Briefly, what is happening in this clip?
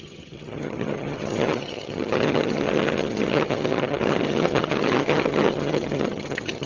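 Mountain bike riding fast down a rough forest trail: a steady rumble of the tyres over dirt and stones, with many rattling clicks from the bike over the bumps.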